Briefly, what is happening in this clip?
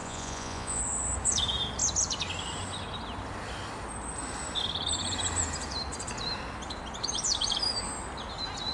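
Small birds chirping and singing in repeated short bursts, over a steady low rumble, with a couple of sharp clicks.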